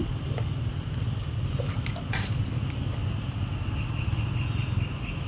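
Forest ambience: a steady low rumble with a faint insect buzz above it, and scattered faint clicks. A short rustle comes about two and a half seconds in.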